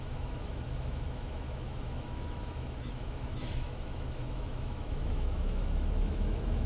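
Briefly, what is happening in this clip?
Steady low rumble inside a moving city bus.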